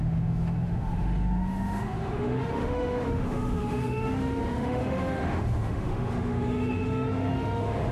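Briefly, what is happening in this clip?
Ford Shelby GT500's V8 engine, heard from inside the cabin, revving up and down while the car is driven hard on a track.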